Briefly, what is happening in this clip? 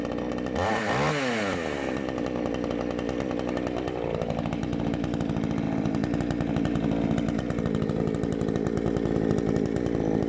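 Efco MTH 5600 two-stroke chainsaw being pull-started: a few short yanks on the starter cord.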